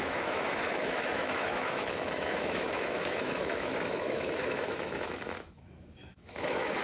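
Aerosol can of whipped cream spraying with a hiss: one long spurt of about six seconds, a short pause, then a second shorter spurt near the end.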